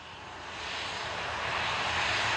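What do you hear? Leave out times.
Jet engine noise from a Ryanair Boeing 737-800's twin turbofans as the airliner rolls along the runway.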